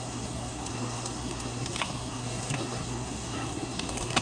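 Steady low hum with a few faint, short clicks: one about two seconds in and a small cluster near the end.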